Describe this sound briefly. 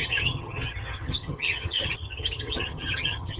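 Pine grosbeaks chirping and calling, many short high calls overlapping, with a few quick trills.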